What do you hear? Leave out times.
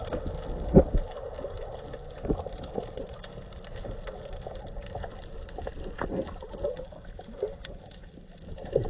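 Muffled underwater sound of water moving around a submerged camera beside a small boat's hull, with scattered clicks and knocks.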